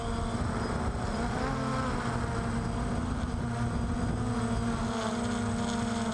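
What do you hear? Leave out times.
DJI Phantom quadcopter's motors and propellers whining in flight, heard from the on-board camera.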